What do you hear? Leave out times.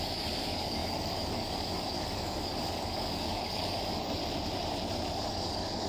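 Tractor-driven maize thresher running steadily: a loud, dense mechanical noise with no breaks.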